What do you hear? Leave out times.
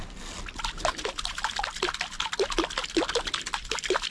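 Rapid small splashes at the water surface around a fishing line.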